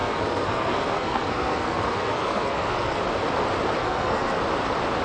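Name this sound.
water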